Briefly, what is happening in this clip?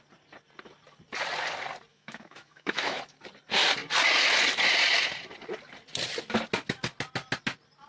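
Live river snails being scrubbed by hand in water in a steel basin: shells scraping and clattering against each other and the metal, with water splashing.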